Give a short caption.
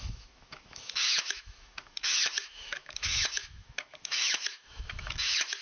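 Ryobi AirStrike cordless brad nailer firing brads into cedar boards.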